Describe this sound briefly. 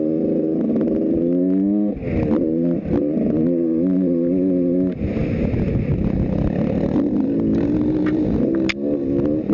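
Yamaha YZ125 big-bore two-stroke dirt bike engine revving hard under way, its pitch climbing and dropping repeatedly as the throttle is worked and gears are changed, with a few sharp knocks from the bike over bumps.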